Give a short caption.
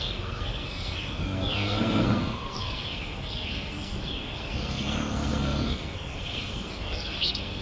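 Dawn chorus of many birds chirping and trilling together in woodland.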